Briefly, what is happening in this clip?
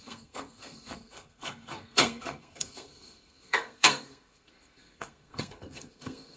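Hand screwdriver turning screws out of a steel PC case's back panel: faint, irregular scraping ticks with a few sharper metal clicks.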